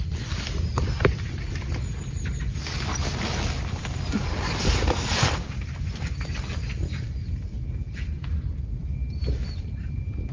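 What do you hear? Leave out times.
Rustling of a down sleeping bag and tent fabric as a person stirs.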